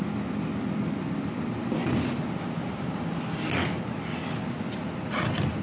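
Metal starter motors being handled and set down on a wooden floor: a knock about one and a half seconds in, another a couple of seconds later, and a double knock near the end, over a steady low hum.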